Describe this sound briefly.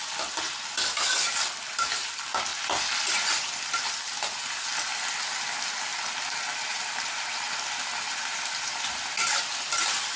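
Boiled bottle gourd sizzling in oil in a pan while a spatula stirs it, scraping and tapping against the pan in irregular clusters, with stretches of steady sizzling in between.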